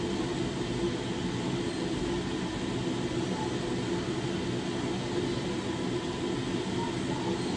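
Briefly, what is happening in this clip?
Electric blower motor of a K&N Air Flow Demonstrator running steadily, drawing air in through a K&N cone air filter: an even motor hum over a steady rush of air.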